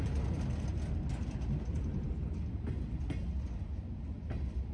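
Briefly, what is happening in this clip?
Railroad cars rolling past.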